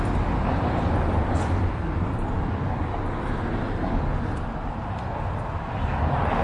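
City street traffic: a steady wash of engine and tyre noise, with one vehicle passing more loudly near the end.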